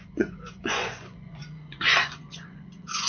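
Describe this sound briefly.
A person chewing and crunching crisp pani puri (golgappa) shells close to the microphone, an irregular run of crunches with a few louder ones.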